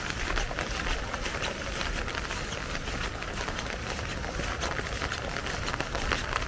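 Rain pattering on an umbrella: a dense, irregular stream of small drop ticks, with a low rumble underneath.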